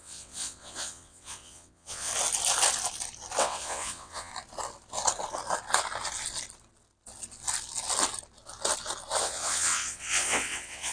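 Clear plastic die-storage envelopes crinkling as they are handled and packed, in two long stretches with a brief pause about halfway.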